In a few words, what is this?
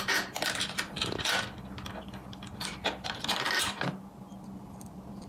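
headlight bracket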